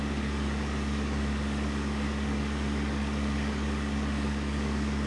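Steady mechanical hum with a low drone, unchanging throughout.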